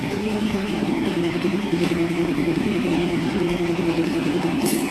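Steady mechanical drone with a fast, even pulse, with a faint click near the end.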